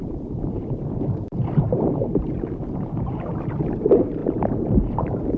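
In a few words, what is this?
underwater ambience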